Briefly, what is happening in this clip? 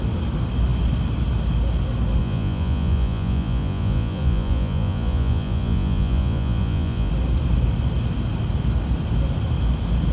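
Crickets chirping in a steady night chorus, a high pulsing trill that keeps an even rhythm.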